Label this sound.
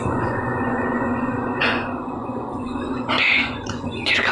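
voice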